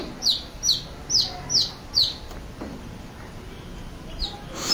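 A bird chirping over and over in short, high notes that fall in pitch, about two or three a second; the calls stop a little over two seconds in and start again near the end.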